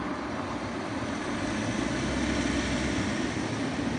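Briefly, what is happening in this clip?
Road traffic passing close by: a box van and cars going past with engine and tyre noise.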